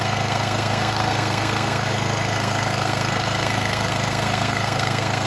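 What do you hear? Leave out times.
Briggs & Stratton 6 HP Quantum single-cylinder four-stroke engine on a Craftsman push mower running steadily at idle.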